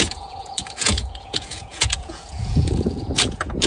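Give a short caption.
A rotted, carpet-covered plywood floorboard being pried and pulled up from the floor of an aluminium fishing boat: sharp knocks and clinks against the hull throughout.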